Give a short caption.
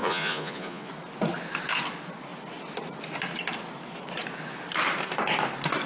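Scattered metallic clicks, clinks and clatters of hand tools and small metal parts being handled while a piece of scrap is stripped apart.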